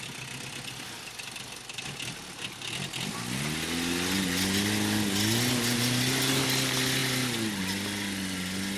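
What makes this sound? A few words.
truck engine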